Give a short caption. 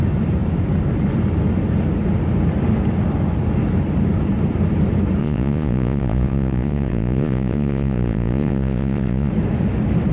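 Steady low rumble of a car on the move, tyre and engine noise heard from inside the cabin while driving on a highway.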